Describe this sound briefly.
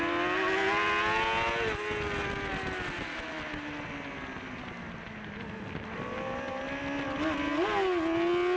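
Kawasaki ZXR400 race bike's 400 cc inline-four engine at racing speed, heard onboard, its pitch climbing under acceleration and dropping back again and again as the rider speeds up and slows for the corners.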